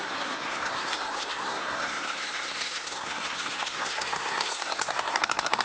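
Shallow sea water splashing and gurgling around a camera held at and just below the surface, as a child paddles in a swim ring. A rapid, even fluttering pulse comes in near the end.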